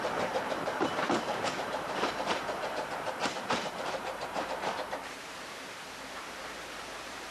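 Narrow-gauge train's coach wheels clicking over rail joints, an irregular run of sharp clicks that fades as the train draws away. About five seconds in this gives way to the steady rush of a small waterfall.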